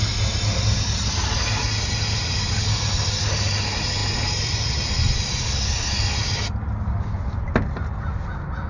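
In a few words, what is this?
spray can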